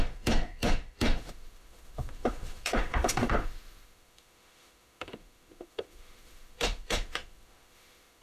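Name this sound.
hammer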